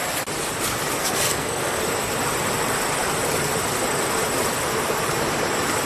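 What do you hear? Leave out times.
Steady rush of flowing river water.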